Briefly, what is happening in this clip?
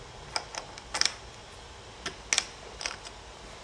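Small plastic toy figures and accessories being handled and set down on a wooden tabletop: a scatter of light clicks and taps, some in quick pairs.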